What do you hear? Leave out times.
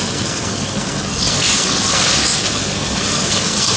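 Chicken karahi masala sizzling gently in an aluminium karahi while a wooden spatula stirs a pat of butter through it, with soft scraping swells a few times over a steady low hum.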